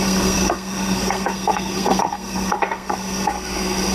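Irregular light knocks and scuffs from a wooden ladder and from bodies shifting on it as a man takes a woman onto his shoulder to carry her down, about seven knocks in four seconds, over a steady low hum and hiss in the recording.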